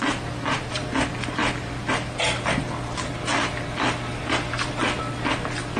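Close-up crunching of a raw carrot stick being chewed, a sharp crunch about twice a second.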